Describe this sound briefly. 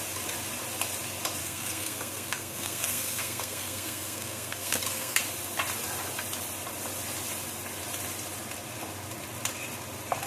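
Sliced pork dropped into a hot oiled frying pan.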